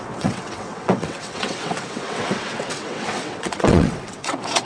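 A car door of an SUV shutting with one solid thump about three and a half seconds in. Light clicks and rustling come before it, and a couple more clicks come after.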